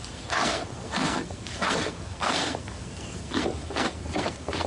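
A brush being stroked through the faux fur of a fursuit paw. There are four slower strokes, then a quicker run of shorter strokes in the second half.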